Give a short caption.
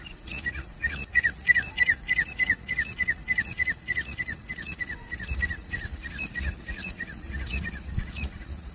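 Grey francolin calling.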